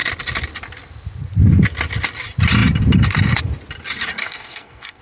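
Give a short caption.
Ramrod scraping and knocking in the barrel of a .50 caliber Traditions Hawken Woodsman muzzleloader as a patched round ball is rammed down onto the black powder charge.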